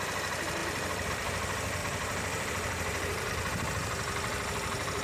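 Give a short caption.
Suzuki RV125 Van Van's single-cylinder four-stroke engine idling steadily.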